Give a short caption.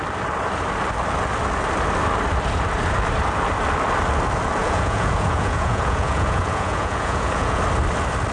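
Steady road and engine noise of a moving Subaru car, with no sudden events.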